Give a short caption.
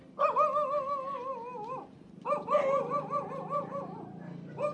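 A dog barking.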